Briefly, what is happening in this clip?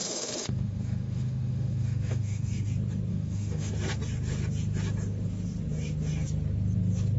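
Abrasive pad rubbed by hand over a silver and African blackwood pencil barrel.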